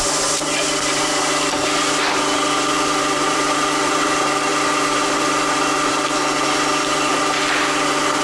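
Drill press motor running with a steady hum while countersinking holes in an aluminium hinge, with a few faint clicks.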